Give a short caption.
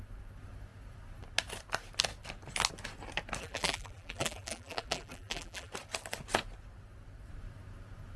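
Scissors cutting across the top of a foil snack bag, with the bag crinkling.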